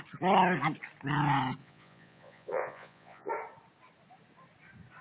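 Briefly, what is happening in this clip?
German shepherd puppies barking and yipping as they play: a run of four quick barks, a quieter spell with a couple of short yips.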